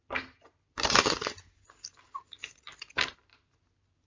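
Deck of tarot cards being shuffled and handled: a short burst of card noise about a second in, then a run of light clicks and taps.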